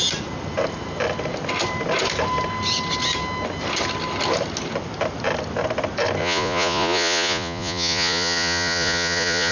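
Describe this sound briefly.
Tamiya radio-control semi truck's electric motor and drivetrain whining as the truck creeps along, with scattered clicks and short rustles.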